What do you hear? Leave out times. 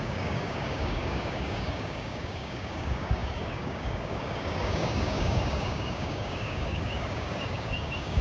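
Small waves breaking and washing up a sandy beach, a steady surf noise.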